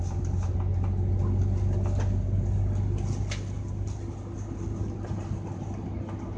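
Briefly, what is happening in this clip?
Scania K310UD double-decker bus's five-cylinder diesel engine running under way.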